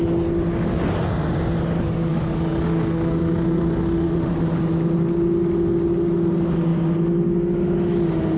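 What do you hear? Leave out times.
Jet ski engine running at steady high speed under way, holding a nearly constant pitch with small wavers, over a steady rush of wind and water.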